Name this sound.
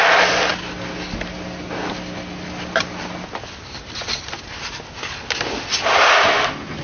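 page turning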